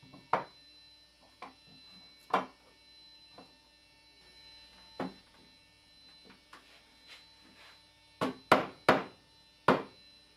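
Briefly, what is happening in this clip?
Glued wooden leg blocks being knocked into place in bar clamps: scattered sharp knocks.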